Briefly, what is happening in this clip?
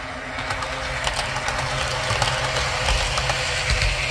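OO-gauge Class 156 model diesel multiple unit running past on the track, growing louder as it approaches. Many small clicks of wheels over the rail joints ride over a steady low rumble from its sound decoder's engine sound.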